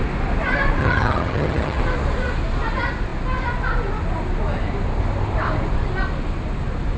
Linsen S. Rd., Taipei City - Standing on the roadside
Place at the restaurant entrance, Publicity, Traffic Noise, A group of female students talking voice, Binaural recordings, Sony PCM D50 + Soundman OKM II